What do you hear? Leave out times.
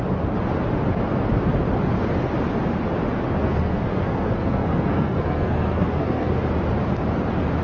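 Steady rush of wind on the microphone mixed with the churn of sea water thrown up between two ships running close alongside at speed.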